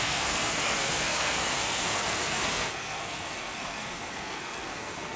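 Water rushing over a dam's overflow spillway: a steady, even rush of whitewater. It drops a little in level about two and a half seconds in.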